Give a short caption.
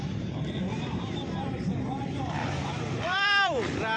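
Several motocross dirt bikes' engines running and revving together on the track.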